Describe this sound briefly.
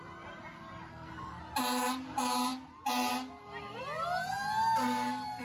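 Fire truck sirens passing close by.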